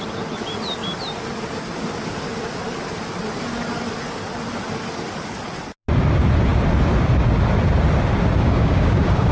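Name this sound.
waterfall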